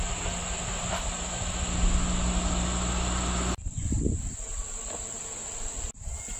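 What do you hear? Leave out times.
A steady chorus of crickets and other insects chirring, over a low rumble.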